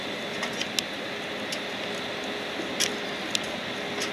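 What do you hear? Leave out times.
Boeing 737 MAX's CFM LEAP-1B turbofan engines running at low power as the jet rolls slowly: a steady hiss with a faint whine.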